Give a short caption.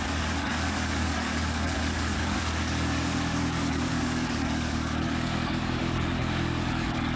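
Yamaha YZF1000R Thunderace's inline-four engine idling steadily through a Yoshimura RS-3 exhaust silencer.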